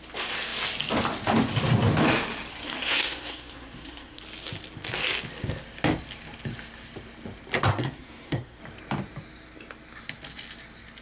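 Rustling and handling noise, then several separate sharp clicks and knocks from a clear plastic compartment box of beads being set on the table and opened.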